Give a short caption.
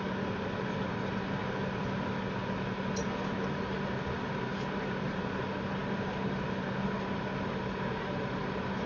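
Steady mechanical hum of a kitchen appliance over a pan of tteokbokki broth boiling on the cooktop.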